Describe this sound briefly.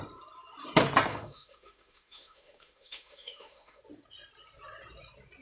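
Stir-frying in a wok: a wooden spatula scraping and tossing vegetables against the pan.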